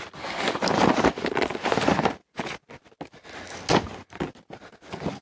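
Toy packaging being handled and pulled at: irregular rustling and crinkling, with a sharp snap about three and a half seconds in.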